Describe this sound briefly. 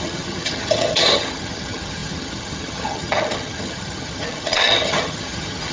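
A few faint clicks and knocks from handling the streaming media player's power cable as it is pulled out to force-close Kodi.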